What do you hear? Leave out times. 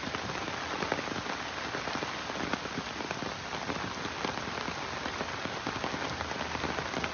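Steady rain falling, an even dense patter and hiss.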